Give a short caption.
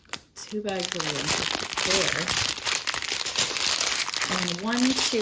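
Small clear plastic bags of resin diamond-painting drills being handled and shuffled, crinkling in repeated irregular bursts with short pauses between.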